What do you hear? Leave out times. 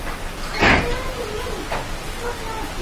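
Rainbow lorikeet making short wavering calls and chirps.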